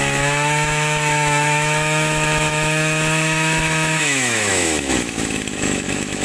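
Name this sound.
brush cutter engine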